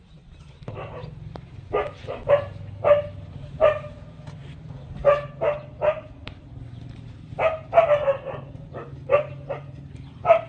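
An animal giving short barking calls, about a dozen in irregular bunches starting about half a second in, over a low steady hum.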